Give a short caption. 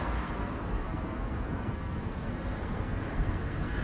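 Road traffic on a busy street.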